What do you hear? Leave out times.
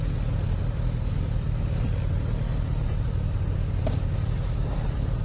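Motorcycle engines running at low speed, with the deep exhaust rumble of the nearest bike dominating.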